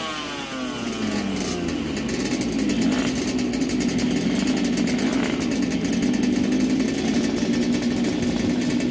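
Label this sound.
motorcycle engine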